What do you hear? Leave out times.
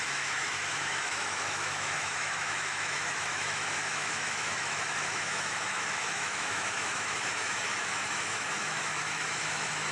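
Several fire hose nozzles blasting high-pressure water jets with a steady loud hiss, over the fire engine's pump engine running steadily underneath.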